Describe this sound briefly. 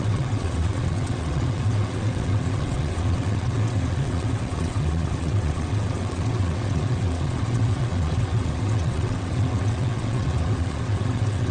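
Steady low hum with an even rushing noise over it, as from a running motor, unchanging throughout.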